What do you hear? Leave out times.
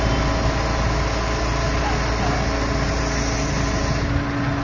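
Truck-mounted crane's diesel engine running steadily while it lowers a load, with several bursts of hissing air.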